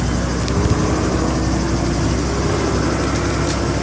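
A tractor engine running steadily to drive a crop sprayer's pump feeding a hose, with a steady hiss over it.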